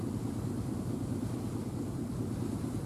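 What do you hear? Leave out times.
Passenger ferry's engines and propeller running at steady cruising speed: a loud, unbroken low drone with a fast even throb.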